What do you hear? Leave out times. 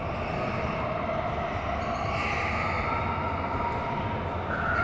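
Go-karts running around an indoor track: a steady motor drone whose pitch rises and falls as the karts speed up and slow.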